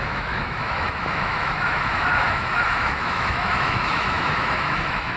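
A subway train running on the elevated tracks: a steady rumble and hiss that swells a couple of seconds in. Wind buffets the microphone throughout.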